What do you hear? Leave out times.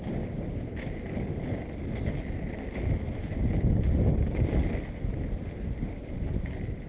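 Skate wheels rolling steadily over an asphalt path, a continuous low rumble, mixed with wind buffeting the microphone.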